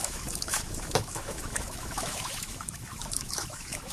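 Kayak paddle strokes, water splashing and dripping off the blades, over wind rumbling on the microphone. One sharper knock a little over half a second in.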